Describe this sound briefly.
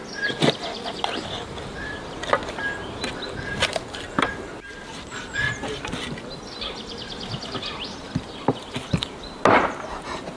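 Kitchen knife cutting through a raw guinea fowl carcass on a wooden cutting board, with irregular sharp knocks of the blade striking the board.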